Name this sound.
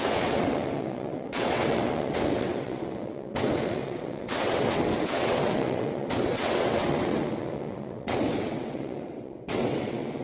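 rifle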